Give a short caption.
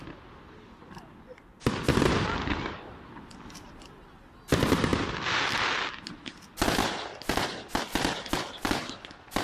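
Fireworks going off: a few single loud bangs.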